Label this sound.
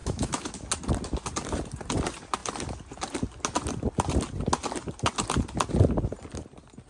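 horse hooves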